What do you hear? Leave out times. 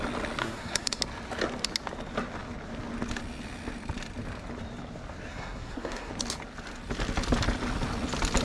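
Polygon mountain bike ridden over dirt singletrack: tyres rolling and crunching over the trail with frequent chain and frame rattles and clicks.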